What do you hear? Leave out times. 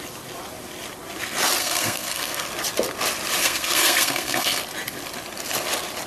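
Cardboard shoe box knocked and scratched by a Bengal cat playing inside it.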